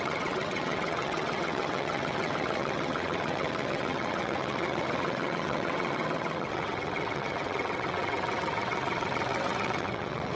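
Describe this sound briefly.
A tractor engine running steadily at an even pace.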